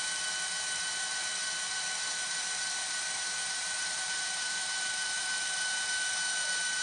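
Losmandy GM811G equatorial mount's drive motors whining as the mount slews, a steady high-pitched whine with one strong tone over a light hiss.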